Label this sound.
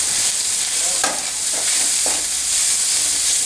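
frying food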